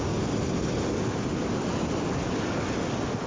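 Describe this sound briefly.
Sea surf washing over shore rocks close by: a steady rush of foaming water that grows slowly louder, with wind buffeting the microphone.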